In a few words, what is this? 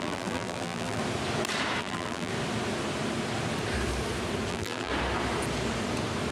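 softball catch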